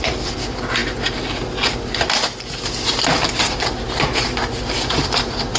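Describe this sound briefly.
A small cardboard box being handled: its paper sleeve slid off, with scattered taps and rubbing of card on card and on the tabletop.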